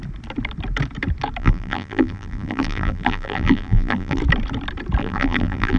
first snowflakes falling on a single dried reed. contact microphones